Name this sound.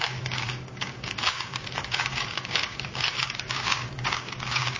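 clicking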